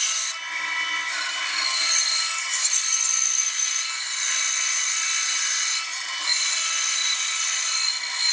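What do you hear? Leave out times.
Bandsaw cutting lengthwise through a walnut rifle-stock blank: a steady hiss of the blade in the wood with a thin, steady whine over it.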